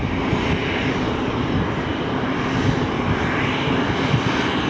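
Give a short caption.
Aircraft engine noise at a distance: a steady rumble.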